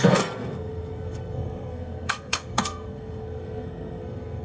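Steel griddle spatulas scraping across a cast iron griddle as food is scooped up, then three sharp metal clinks about two and a half seconds in. A faint steady hum runs underneath.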